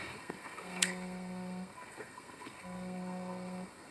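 Mobile phone vibrating with an incoming call: two steady one-second buzzes a second apart, with a short click at the start of the first.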